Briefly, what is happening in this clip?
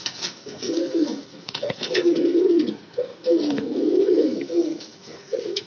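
Qasuri pigeons cooing over and over, several birds overlapping, with a few sharp clatters among them.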